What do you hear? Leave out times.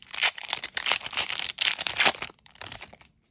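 Foil wrapper of a Magic.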